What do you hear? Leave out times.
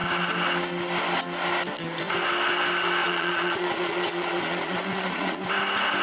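Steady rushing noise of a commercial gas wok burner under a large carbon-steel wok, with a ladle stirring, scraping and spreading fried rice across the wok's surface in repeated strokes.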